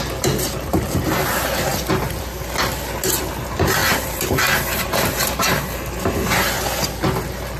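A spoon stirring and mashing soft cooked butternut squash in a stainless steel pot, with irregular scrapes and knocks against the pot's sides. The squash is being worked from chunks into a mushy consistency.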